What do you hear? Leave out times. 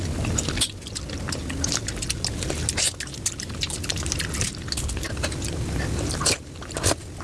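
Close-miked chewing of fresh fruit, pomegranate arils and spoonfuls of a pink milky strawberry dessert, with many small crisp crunches and wet mouth sounds.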